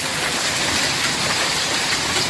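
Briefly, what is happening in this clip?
Hailstorm: hailstones up to about 2 cm across falling hard on a paved terrace and garden, a steady dense patter of countless small sharp impacts over the hiss of the downpour.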